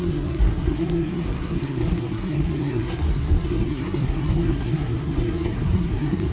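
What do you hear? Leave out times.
Jet airliner cabin noise while the plane rolls on the ground at low thrust: a steady engine hum over a low rumble, with a few faint knocks.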